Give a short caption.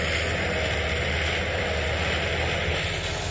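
A heavy off-road vehicle's engine running steadily under load while pulling on a tow rope.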